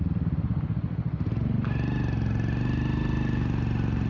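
Motorcycle engine running steadily at low revs. A thin, high steady whine joins in suddenly about two seconds in and fades after a second or so.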